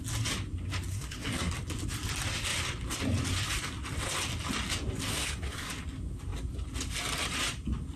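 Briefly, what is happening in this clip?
Bible pages being leafed through while looking up a verse: soft, scattered paper rustles.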